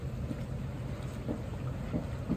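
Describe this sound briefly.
Batter-coated chicken pieces deep-frying in a large wok of oil: a steady sizzle over a low rumble.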